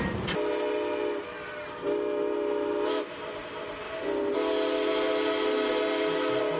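Narrow-gauge steam locomotive's chime whistle sounding three blasts: two short ones, then a long held one. Each blast is a steady chord of several tones.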